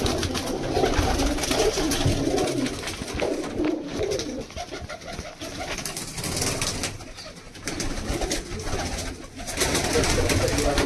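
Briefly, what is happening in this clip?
A loft full of domestic racing pigeons cooing, with overlapping warbling coos from many birds, heard in a small room.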